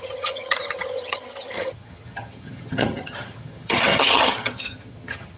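Small 1/8-inch mild-steel spinner targets clinking against each other and the steel workbench as they are handled: a few light clicks, then a louder metal clatter about two-thirds of the way through.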